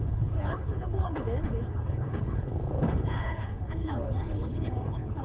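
Two people talking over the price of cheap ducks at a market poultry stall, over a loud steady low rumble of traffic or street noise.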